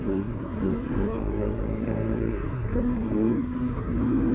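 Husqvarna SMR 510 supermoto's single-cylinder four-stroke engine running under way at a steady pitch. About three seconds in, the revs drop sharply and pick back up, with a short dip again near the end.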